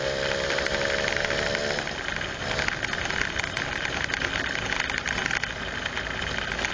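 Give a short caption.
Small two-stroke moped engine running under way.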